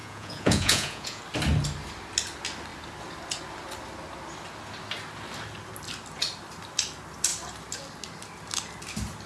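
A person chewing and smacking their lips while eating shrimp and rice by hand, with scattered small clicks throughout. Two dull thumps come about half a second in, and another comes near the end.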